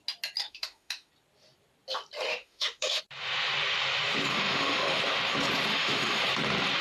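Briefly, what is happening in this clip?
A dozen or so sharp clinks of bowl and utensil against a pot as tapioca pearls are tipped and scraped into brown sugar syrup.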